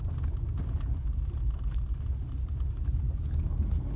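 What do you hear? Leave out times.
Road noise inside a moving car: a steady low rumble of the vehicle driving, with faint scattered ticks.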